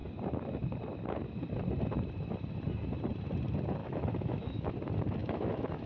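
Wind buffeting the microphone of a moving vehicle, mixed with road and traffic noise. It swells louder near the end.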